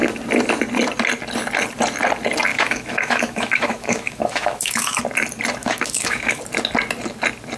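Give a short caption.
Close-miked eating sounds of spicy tteokbokki: chewy rice cakes slurped up out of thick sauce and chewed with wet, sticky smacking.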